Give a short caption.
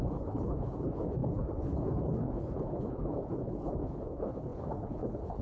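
Sakurajima's eruption column giving off a deep, continuous rumble, broken by scattered sharp cracks.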